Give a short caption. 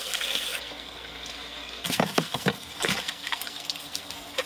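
Water pouring, trickling and splashing as live fish and seawater are tipped from a plastic bucket into a glass fish tank, with a few sharper splashes along the way.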